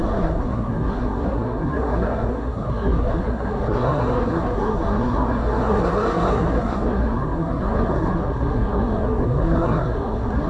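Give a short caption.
Berkshire and Eastern freight train of double-stacked intermodal container cars rolling past: a steady rumble of steel wheels on the rails.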